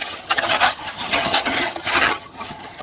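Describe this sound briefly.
Thin card rustling, rubbing and scraping as a box and its card lining are folded, creased and pressed into shape by hand.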